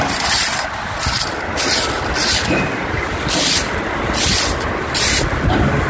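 Broom sweeping snow off a tower crane's steel walkway and winch frame: repeated swishes, roughly one a second, over low wind rumble on the microphone.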